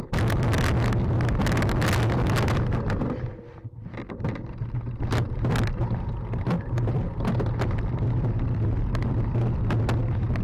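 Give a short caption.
Loud wind buffeting and rattling on a camera carried at speed down a rough downhill singletrail, with a deep steady rumble underneath.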